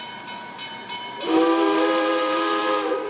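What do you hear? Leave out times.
Steady steam hiss in the cab of a 1901 Pennsylvania Railroad 0-6-0 switch engine. About half way in, its steam whistle sounds three short blasts.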